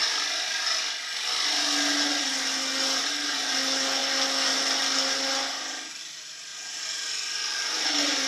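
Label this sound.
wood lathe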